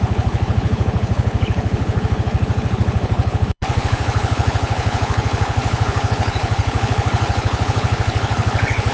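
An engine running steadily at idle, a regular low throb of about ten pulses a second; the sound breaks off for an instant a little under three and a half seconds in.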